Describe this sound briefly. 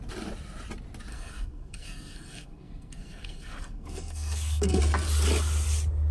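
Repeated rubbing and scraping strokes.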